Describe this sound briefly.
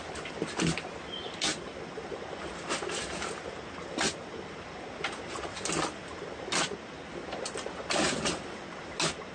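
A series of sharp knocks.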